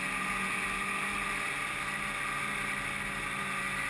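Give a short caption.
1995 Ski-Doo Grand Touring snowmobile's two-stroke engine running at a steady cruising throttle, its pitch wavering slightly.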